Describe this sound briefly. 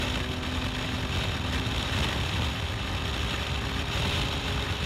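Yamaha MT-09 inline-three motorcycle running at steady road speed, under heavy, steady wind rush on the rider's microphone.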